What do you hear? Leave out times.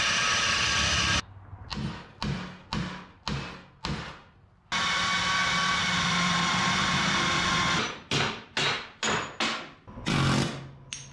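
Pneumatic air hammer driving an old bushing sleeve out of a Chevrolet control arm.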